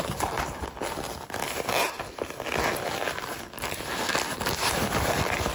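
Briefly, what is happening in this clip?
Vinyl bag crinkling and rustling as hands work it right side out, with small scattered clicks.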